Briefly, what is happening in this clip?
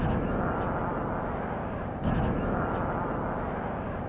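Wind buffeting the camera microphone as a bungee jumper swings on the cord, a steady low rush that slowly eases off.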